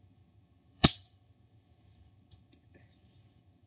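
A single sharp, loud clap-like impact close to the microphone about a second in, then a few faint clicks.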